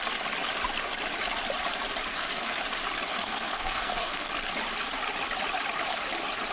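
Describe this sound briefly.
Aquarium water trickling steadily, with a fine, even splashing hiss.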